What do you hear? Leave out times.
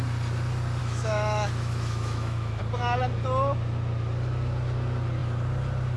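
Side-by-side UTV engine running with a steady drone while driving.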